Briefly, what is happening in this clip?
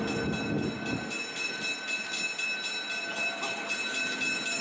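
Diesel locomotive slowly approaching and passing close by with its train, its engine rumble growing louder.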